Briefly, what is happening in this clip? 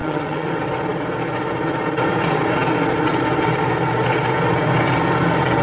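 Asphalt-paving machinery running steadily, a dense engine drone.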